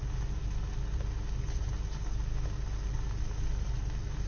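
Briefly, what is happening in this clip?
Steady low rumble with a faint constant hum: the running noise of the lit kitchen stove and its surroundings while the spice powder is added.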